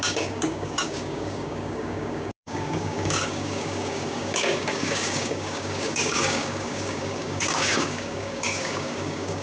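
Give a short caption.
Metal spatula clanking and scraping against a stainless steel pot while chicken pieces are stirred, in irregular knocks over a steady hum.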